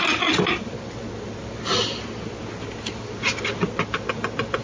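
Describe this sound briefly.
Cardboard soda-can box scraping and crackling as a cat pushes its head into it.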